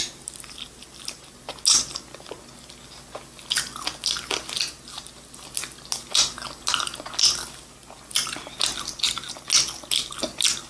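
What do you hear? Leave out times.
Chewing and biting into yangnyeom chicken, Korean fried chicken in a sticky sweet-spicy glaze.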